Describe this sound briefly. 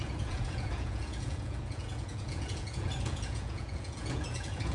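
City bus engine running with a steady low rumble and rattles, heard from inside the bus.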